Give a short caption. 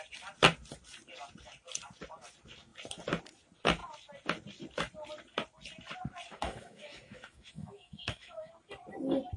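A metal spoon beating raw eggs in a plastic bowl.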